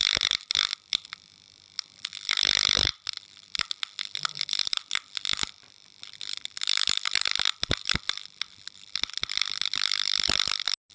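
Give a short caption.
Harsh crackling, scraping noise in irregular bursts with sharp clicks, mostly high-pitched and without any tune.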